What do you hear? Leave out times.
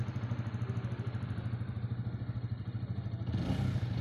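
A Honda Sonic 150R's single-cylinder engine idling steadily with a fast, even putter.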